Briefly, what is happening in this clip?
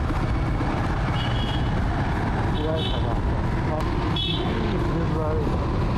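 Wind buffeting the microphone over a motorcycle's running engine while riding along a road.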